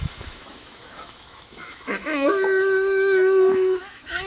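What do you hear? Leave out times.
Donkey braying.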